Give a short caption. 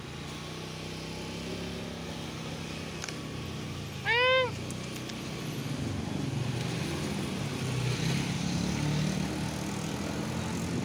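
Small motorcycle engine running while being ridden, its pitch rising and falling with the throttle.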